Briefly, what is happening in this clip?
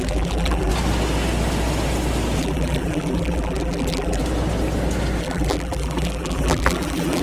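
Hurricane wind and heavy rain outside, a steady rushing noise with a low rumble underneath.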